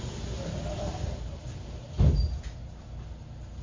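The sliding passenger doors of a JR Kyushu 813 series electric train closing, shutting with one loud thud about two seconds in, over the low hum of the train standing at the platform.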